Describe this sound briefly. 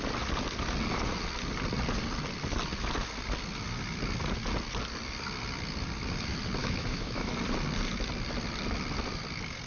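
2021 Giant Reign Advanced Pro 29 full-suspension mountain bike rolling down a dirt, rock and root trail: tyres crunching over the ground, with many small knocks and rattles from the bike as it hits rocks and roots, heard close up from a chest-mounted camera.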